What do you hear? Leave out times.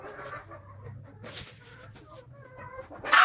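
Domestic chickens.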